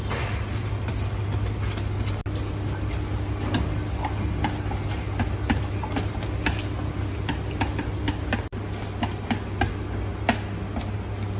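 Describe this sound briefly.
A kitchen knife cutting through garlic chives on a wooden cutting board, giving crisp sharp knocks at irregular intervals over a steady low hum.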